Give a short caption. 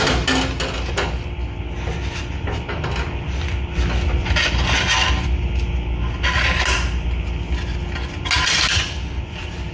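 Flat steel recoil-starter spring of a small Johnson/Evinrude outboard being wound by hand, counterclockwise, into its metal starter housing: irregular metallic clinks and scrapes as the coils slide and catch.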